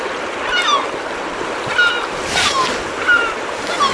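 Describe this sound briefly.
Birds chirping, many short quick calls scattered over the steady rush of a braided river.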